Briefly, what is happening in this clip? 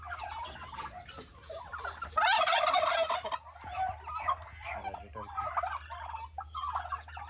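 Domestic turkeys gobbling, call after call.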